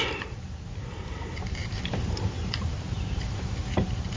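Small plastic toys being handled and turned over in the hands: a few scattered light clicks and taps, with one sharper click about four seconds in, over a low steady hum.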